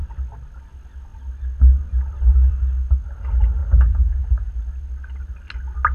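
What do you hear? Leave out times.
Fluidesign single scull being rowed: a steady low rumble through the hull.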